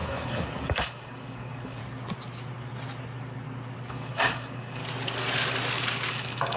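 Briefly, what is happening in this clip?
Small metal parts and tools clicking and clinking as they are handled on a workbench: a few separate knocks.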